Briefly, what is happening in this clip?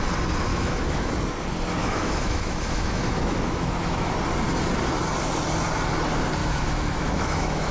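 Motorcycle at highway speed: wind rushing over the microphone over the steady drone of a Bajaj Pulsar NS200's single-cylinder engine.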